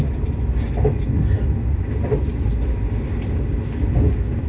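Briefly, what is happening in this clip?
Passenger train running along the rails, heard from inside the carriage: a steady low rumble with a few light clicks.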